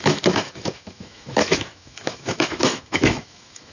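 Packing tape being pulled and torn off a cardboard shipping box, in several short bursts.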